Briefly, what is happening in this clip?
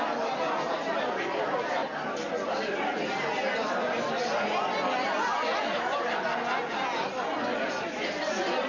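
Many people talking at once in a room: a steady hubbub of overlapping conversations, with no single voice standing out.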